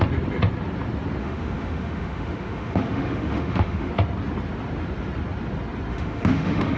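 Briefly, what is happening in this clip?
Aerial fireworks shells bursting: about ten sharp booms at irregular intervals.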